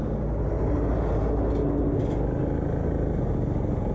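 Motorcycle riding along a road, its engine running steadily under heavy wind and road noise.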